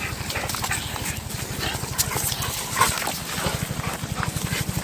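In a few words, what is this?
dog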